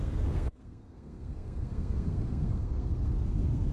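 Wind buffeting the microphone over surf breaking on a rocky beach. The noise drops off suddenly under a second in, then builds back up over the next second or so.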